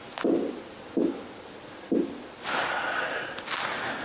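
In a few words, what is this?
touchscreen tap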